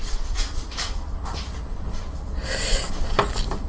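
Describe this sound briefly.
A paper card handled and turned in the hands.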